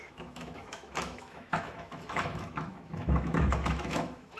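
Loose ceramic doorknob and its metal spindle being handled and refitted on a wooden door: a run of clicks, taps and rattles, with a louder, heavier stretch of knocking lasting about a second a little past halfway.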